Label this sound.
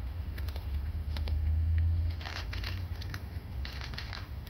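cat eating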